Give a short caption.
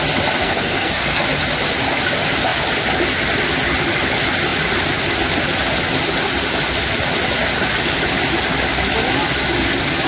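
Small mountain stream running over rocks: a steady rush of water.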